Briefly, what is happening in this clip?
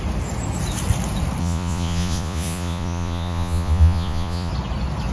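Outdoor garden ambience: faint, scattered bird chirps over a low rumble that swells now and then, as of wind on the microphone.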